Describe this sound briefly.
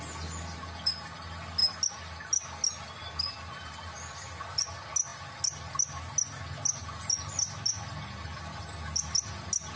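Van Hasselt's sunbird (kolibri ninja) calling.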